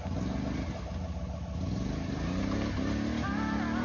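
Can-Am Outlander 570 ATV's V-twin engine revving under load over rough ground, the revs climbing from about one and a half seconds in and falling away just before the end.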